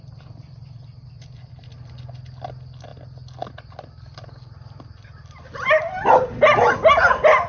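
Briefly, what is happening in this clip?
A dog eating dry kibble from a metal pan: faint scattered crunches and clinks over a low steady rumble.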